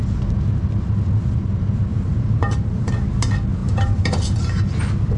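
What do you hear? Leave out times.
Steady low mechanical hum with scattered metallic clinks and scrapes of a serving spoon against pan and plate as kappa biriyani is dished up.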